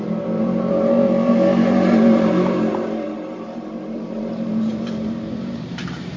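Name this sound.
engine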